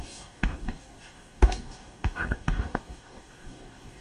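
A few faint clicks and taps, such as a stylus tapping a tablet screen, with soft whispering.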